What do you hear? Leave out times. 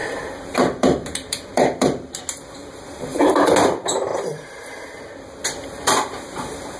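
Clicks, taps and rattles of hands working the wires and wire nuts in a ceiling electrical box. They come as separate sharp knocks.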